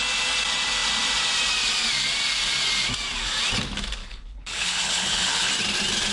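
Cordless drill driving a hole saw through a metal panel, a loud grinding cut with a high, wavering whine. The cut pauses briefly about three and a half seconds in, then starts again.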